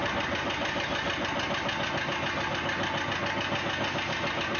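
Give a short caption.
John Deere 830 two-cylinder diesel tractor running steadily under load as it belt-drives the flywheel of a large Buckeye oil engine, turning it over in an attempt to start it; the engine does not catch, and the drive belt is slipping a lot.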